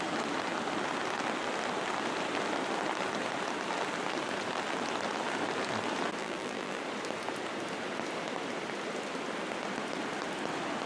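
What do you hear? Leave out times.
Steady rain falling, a continuous hiss with many small sharp drop ticks.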